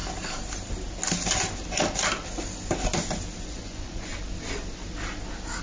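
Handling of a small cardboard box and a gear shift knob: scattered taps, scrapes and rustles, the loudest a pair of sharp clicks about two seconds in, with a steady low hum underneath.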